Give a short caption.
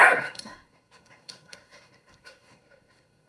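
Keeshond puppy panting in short, quick breaths.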